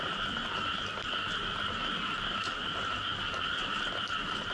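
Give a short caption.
A chorus of frogs calling steadily after rain.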